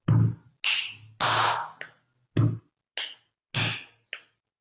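Body percussion keeping a steady 4/4 beat, about two strokes a second. Low thumps of slaps on the chest and feet alternate with sharper finger snaps and claps.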